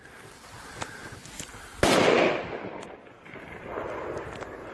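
Homemade firework rocket: a short hiss, then one sharp bang about one and a half seconds in that echoes and fades, followed by a fainter hiss.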